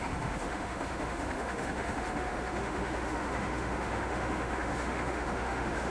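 Claas Dominator 80 combine harvester running steadily while its unloading auger pours grain into a trailer alongside.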